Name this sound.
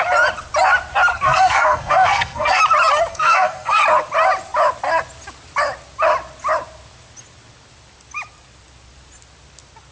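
beagles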